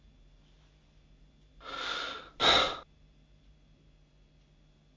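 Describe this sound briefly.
A few short sharp sounds.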